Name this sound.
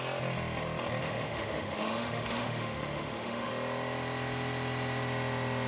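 truck engine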